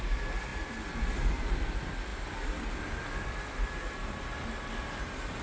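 Strong wind buffeting the microphone: a loud, uneven low rumble, with a faint steady hum underneath.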